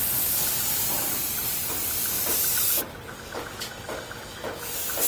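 Compressed-air paint spray gun with a gravity-feed cup hissing steadily as it sprays paint. The hiss cuts off about two and a half seconds in, leaving a quieter stretch, and comes back near the end.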